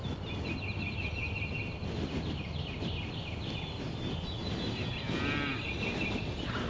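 A wild turkey gobbler gobbling some way off, a rapid rattling call, over a steady low background rumble.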